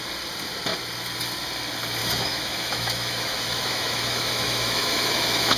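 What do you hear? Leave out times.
Ditch Witch SK650 mini skid steer's engine running steadily, with a few short sharp knocks along the way.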